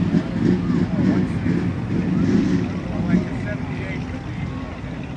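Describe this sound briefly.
Wind rumbling on the microphone.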